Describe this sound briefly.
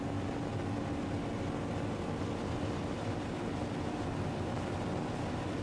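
Sports car engine pulling hard at high speed, heard from inside the cabin together with heavy wind and road noise.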